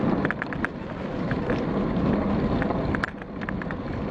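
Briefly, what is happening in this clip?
Mountain bike ridden along a trail, heard from a GoPro on the bike.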